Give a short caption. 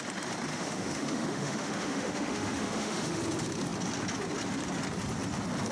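Wooden roller coaster train, a Custom Coasters International (CCI) woodie, running at speed along its track, heard from the front seat: a loud, steady clatter and rumble of the wheels on the wooden track.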